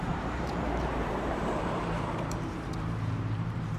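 Road traffic: a motor vehicle passing close by, its engine hum low and steady under road noise that swells about halfway through. A few light clicks sound over it.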